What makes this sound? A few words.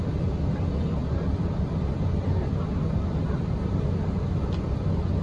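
bus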